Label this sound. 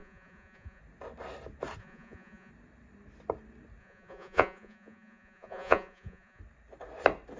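knife chopping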